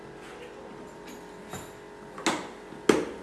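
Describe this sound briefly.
Scattered clicks and knocks of plastic and metal parts as a split air-conditioner indoor unit and its mounting plate and pipes are handled, over a steady background hum.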